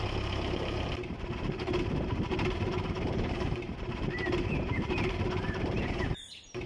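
Small motor of a homemade miniature toy tractor running steadily with a constant drone. It cuts out for a moment about six seconds in, then resumes.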